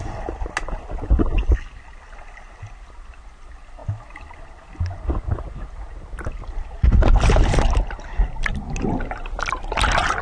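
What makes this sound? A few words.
water splashing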